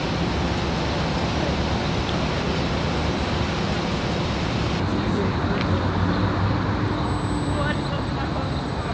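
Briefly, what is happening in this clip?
Steady street traffic noise with faint, indistinct voices.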